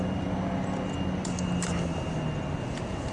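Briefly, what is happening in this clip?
A handful of short metallic jingling clicks close to the microphone.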